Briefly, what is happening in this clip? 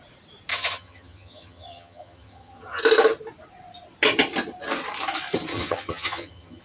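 Scattered light clicks and knocks from household objects being handled.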